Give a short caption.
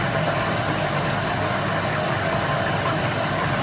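Smeg DWAU157XT dishwasher running, a steady hum under a hiss.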